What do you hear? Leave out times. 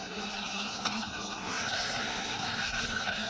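Many men's voices chanting together in unison, blending into a steady drone of held pitches.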